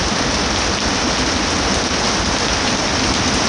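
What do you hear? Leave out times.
Steady rain falling, an even hiss of many drops with an occasional single drip standing out.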